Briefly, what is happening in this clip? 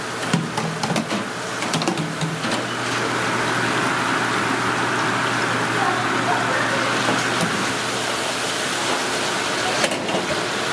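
Chicken wings deep-frying in a commercial fryer: steady sizzling and bubbling of hot oil over a low steady hum.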